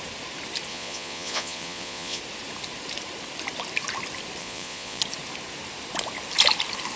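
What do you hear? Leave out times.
Soft water sloshing and small splashes from hands working a small fish in shallow river water.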